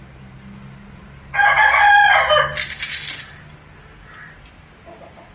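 A rooster crowing once, a single call of about two seconds starting near one and a half seconds in, its pitch wavering before a higher, harsher end.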